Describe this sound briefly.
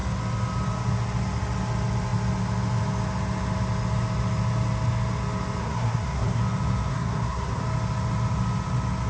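Mercury inboard boat engine with a sterndrive, running steadily slightly above idle as it warms up after its first start of the season.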